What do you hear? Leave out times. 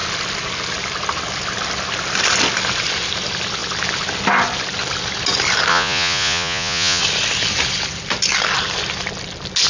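Fish curry gravy bubbling and sizzling in a steel kadhai, with sharp knocks and scrapes of a metal ladle.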